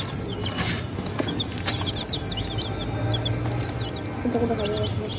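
Young chicks peeping: many short, high chirps in quick succession, overlapping from several birds.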